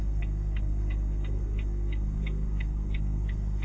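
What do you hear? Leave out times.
Truck diesel engine running steadily, heard from inside the cab.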